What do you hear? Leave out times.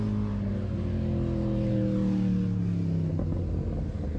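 A group of motorcycles riding past, several engines running at once, their pitch falling as they go by.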